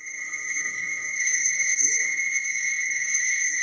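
A loud, steady high-pitched tone that swells up over the first second and then holds, with a second, lower tone sounding briefly about half a second in.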